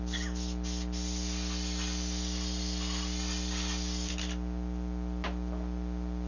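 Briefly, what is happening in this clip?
Aerosol can of spray adhesive hissing in a run of short bursts.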